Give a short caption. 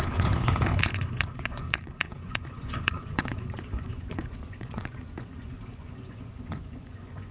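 Dishwasher wash cycle heard from inside the tub: jets of water pelting the camera and dishes in loud, uneven surges over a low machine rumble.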